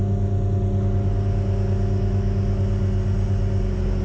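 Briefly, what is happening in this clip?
Truck engine running steadily at a constant speed, driving the pump that pressurizes a vacuum trailer to push production water off through its hoses.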